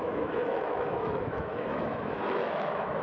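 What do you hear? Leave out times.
Avro Vulcan bomber flying overhead, its four Olympus turbojets giving a loud, steady jet rumble.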